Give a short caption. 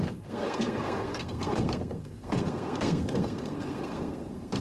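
Wooden sliding storm shutters (amado) rumbling along their wooden track, with a string of sharp knocks as the panels bang into place.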